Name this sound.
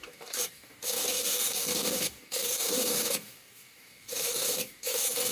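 sewing machine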